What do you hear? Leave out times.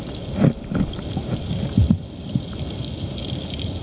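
River current heard underwater through a submerged camera: a steady, low rushing rumble.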